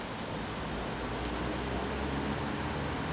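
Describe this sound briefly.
Street traffic.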